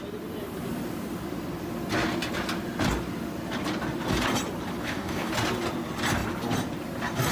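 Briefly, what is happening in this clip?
Two JCB 3DX backhoe loaders' diesel engines running steadily under load, with frequent clanks and knocks as their backhoe buckets dig into and break up the concrete and rubble of the bridge.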